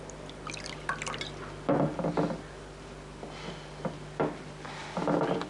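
A drink being poured: liquid dripping and trickling into a glass, with several short clinks and knocks of glass and bottle. The sharpest knock comes about two seconds in, and a cluster of them comes near the end.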